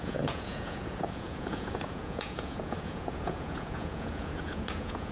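A sheet of paper being folded and creased by hand, crackling sharply a few times over a steady faint hiss.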